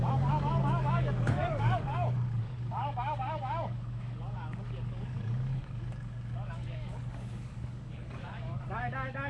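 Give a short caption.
Pickup truck engine running under load as it crawls up a steep dirt gully.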